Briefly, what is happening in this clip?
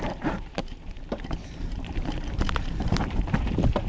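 Hardtail mountain bike rattling and knocking over a rocky gravel trail, picked up by a camera taped to the handlebars. There are frequent sharp knocks from bumps and a steady rumble of wind on the microphone.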